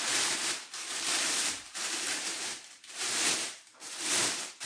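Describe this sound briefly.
Plastic roasting sleeve rustling and crinkling as a whole carp is worked down into it by hand, the rustle coming in uneven surges.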